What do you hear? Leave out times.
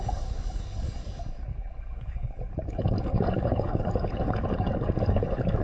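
Scuba diver breathing underwater through a regulator.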